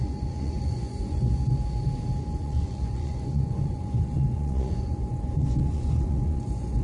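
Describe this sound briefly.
Low, steady rumble of an MCC Lastochka electric train running on the track, heard from inside the carriage, with a constant high hum from its electrical equipment.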